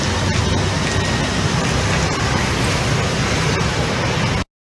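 Steady outdoor street noise: an even rushing hiss over a low, buffeting rumble. It cuts off suddenly about four and a half seconds in.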